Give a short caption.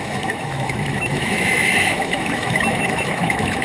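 Underwater ambience heard through a diving camera.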